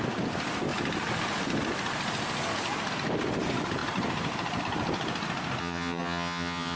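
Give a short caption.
Heavy surf breaking with a steady rushing noise, over the running engines of small outrigger fishing boats. A few low thumps stand out.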